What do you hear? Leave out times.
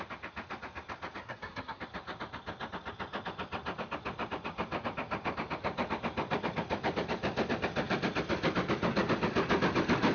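Two-cylinder BR Standard Class 5MT 4-6-0 steam locomotive 'Camelot' working a train up a 1 in 75 gradient.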